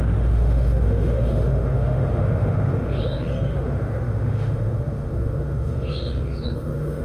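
Birds chirping a few times in short high calls, about half a second in, near the middle and again near the end, over a low rumble that slowly fades.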